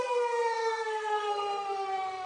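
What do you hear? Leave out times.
American Signal T-128 rotating tornado siren sounding a wailing attack signal on a test.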